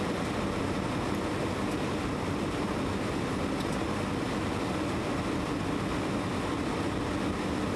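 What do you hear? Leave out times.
Steady engine and airflow noise inside the passenger cabin of an Airbus A320-200 descending on approach to land, even and unchanging throughout.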